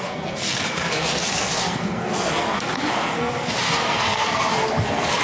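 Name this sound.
skis on snow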